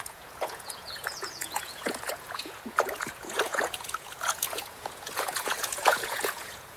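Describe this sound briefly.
A hooked trout splashing and thrashing at the water's surface as it is played in close and landed, in a series of short irregular splashes over the steady wash of the river.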